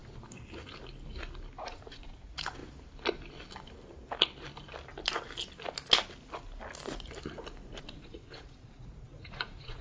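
Bites into a crumb-coated Korean corn dog, its fried crust crunching in a string of sharp crackles, loudest in the middle of the stretch, with chewing in between.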